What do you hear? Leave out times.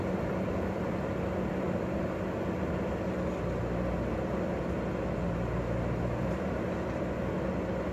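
JCB backhoe loader's diesel engine running steadily under load as the machine works the dirt road with its front loader bucket, a constant engine hum.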